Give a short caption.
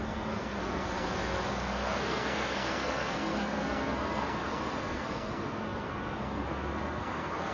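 Street traffic: motor vehicles driving past with engine and tyre noise.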